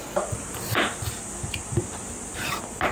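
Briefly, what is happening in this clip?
Kitchen knife cutting a potato against a wooden chopping board.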